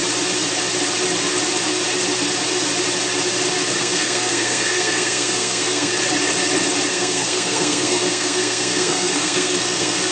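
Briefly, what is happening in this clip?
Vertical bandsaw running steadily, its blade cutting through a scrap metal bar fed by hand, with a steady motor hum under the cutting noise.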